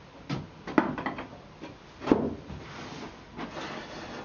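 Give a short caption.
Wooden offcuts knocking and clattering against each other as strips are pulled out of a lumber rack and handled, with wood sliding and rubbing on wood in between. There are about eight sharp knocks spread through the clip.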